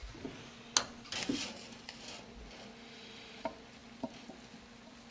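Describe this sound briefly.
Gerbils scrabbling in wood-shaving and shredded-paper cage bedding as they tussle over a piece of pancake.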